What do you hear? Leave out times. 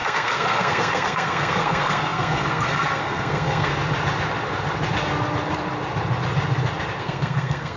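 Ex-JR 205-series KRL electric commuter train passing close by.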